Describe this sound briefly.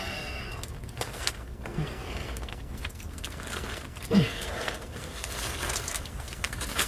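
Dry reed mat rustling and crackling irregularly as a person moves about on it, with scattered sharp clicks.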